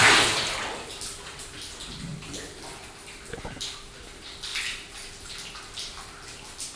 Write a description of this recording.
In the bottom of the floor is a hole that leads to the water filled lower levels. The sound of a stone that is thrown into the water hole. Stolzemburg, alte Kupfermine, Wassertropfen, In einem Seitenteil des Minentunnels. Wasser rinnt von einem höheren Level, der früher der Weg hinauf zum Schachtturm war. Stolzembourg, ancienne mine de cuivre, pierre dans une mare, A l’intérieur d’une galerie latérale du tunnel de la mine. De l’eau coule depuis le niveau supérieur dans ce qui était le chemin vers le puits.